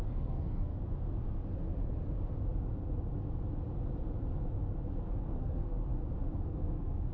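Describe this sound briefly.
Steady low rumble of a car driving along a highway, heard from inside the cabin: road and engine noise with no changes.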